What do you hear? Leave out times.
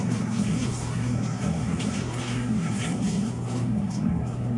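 Kitchen tap running while hands are washed under it.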